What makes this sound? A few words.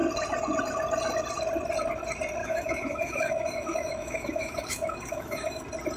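tow truck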